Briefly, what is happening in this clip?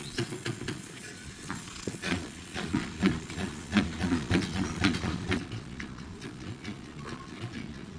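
Pair of narrow-gauge steam locomotives moving off: irregular exhaust chuffs over the hiss of steam blowing from the open cylinder drain cocks.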